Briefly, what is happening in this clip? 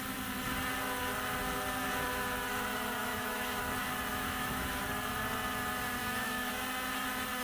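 Hubsan X4 H501S quadcopter's brushless motors and propellers whining steadily in flight, a dense buzzing drone whose pitch wavers slightly as the throttle shifts.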